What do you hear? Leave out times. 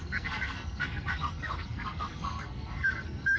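A chorus of waterbirds calling from the lake, many short overlapping calls throughout.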